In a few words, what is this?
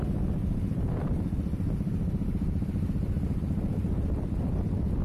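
motorcycle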